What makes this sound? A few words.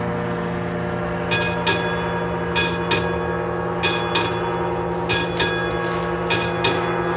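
crossing bell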